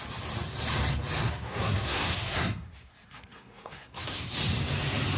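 Damp wallpaper being peeled and torn off a ceiling by hand in two long rips, the second starting about three and a half seconds in.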